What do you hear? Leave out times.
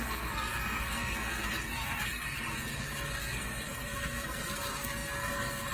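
Water running steadily over rocks down a small garden-pond stream, a continuous trickle and splash.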